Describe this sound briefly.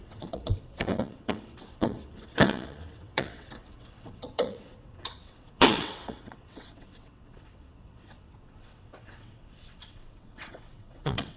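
Plastic frunk trim panels on a Tesla Model X being pressed down by hand, their clips snapping into place. The result is a long series of sharp clicks and thunks.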